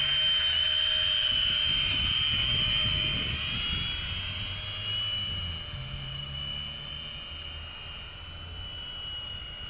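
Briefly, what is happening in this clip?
Electric ducted fans of a tricopter drone whining in flight, their pitch sweeping up and down as the throttle changes.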